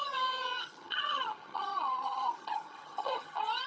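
A baby boy crying in a tantrum, heard through a baby monitor's speaker: a long wail that breaks off about a second in, two shorter cries, then another wail rising near the end.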